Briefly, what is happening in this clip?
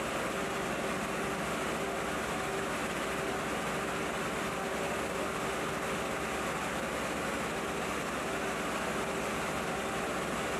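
Two three-cylinder diesel tractor engines, a John Deere 5310 and a Swaraj 855, running hard and steady under full load as the tractors pull against each other in a tug-of-war.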